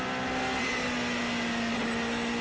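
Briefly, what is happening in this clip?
Porsche 919 Hybrid's 2.0-litre turbocharged V4 engine heard onboard at racing speed.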